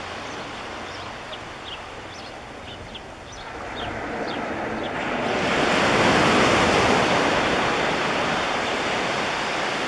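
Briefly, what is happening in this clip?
Small waves breaking and washing up a beach.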